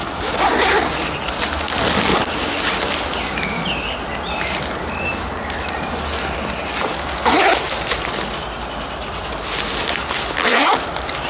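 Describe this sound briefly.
Zips on a KTM Racing backpack being pulled open and shut: four quick zip runs.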